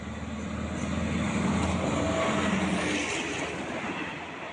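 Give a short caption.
Diesel-electric locomotive hauling a passenger train passing close by.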